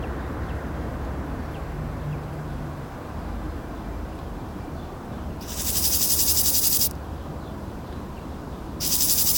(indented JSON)
{
  "title": "Rijeka, Croatia - Last Crickets",
  "date": "2013-10-17 12:36:00",
  "description": "Sunny day, new generation crickets",
  "latitude": "45.35",
  "longitude": "14.43",
  "altitude": "302",
  "timezone": "Europe/Zagreb"
}